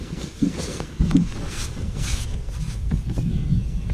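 Thumps and knocks on a bass boat's deck as a person gets up and steps onto the front deck, over a steady low rumble of wind on the microphone. The two clearest thumps come about half a second in and about a second in.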